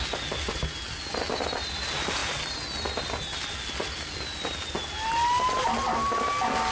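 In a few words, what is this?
sizzling food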